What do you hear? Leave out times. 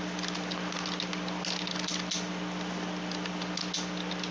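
Typing on a computer keyboard: irregular clusters of sharp keystroke clicks with short pauses between them, over a steady low hum.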